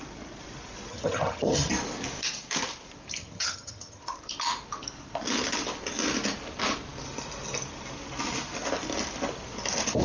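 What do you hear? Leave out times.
Tableware clattering.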